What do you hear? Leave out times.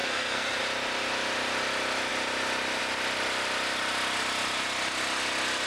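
Heavy diesel engine of a heavy-haulage rig running steadily under load as the multi-axle trailer moves.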